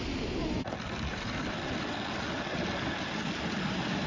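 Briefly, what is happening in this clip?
Wind rushing over a sled-mounted camera's microphone and runners scraping over snow on fast downhill sled runs.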